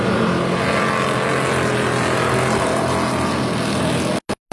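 Several dirt-track stock cars racing at speed, their engines blending into one loud, steady drone of overlapping pitches as the pack passes. The sound cuts out briefly twice near the end.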